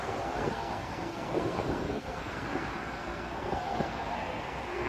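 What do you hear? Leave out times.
A floatplane's engine running through its takeoff run on the water, mixed with wind buffeting the microphone.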